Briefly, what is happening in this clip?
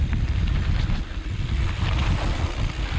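Wind rushing over the microphone on a fast mountain-bike descent, with tyre and trail noise underneath.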